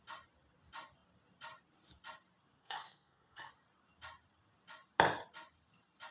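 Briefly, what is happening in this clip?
Steady, evenly spaced faint ticking.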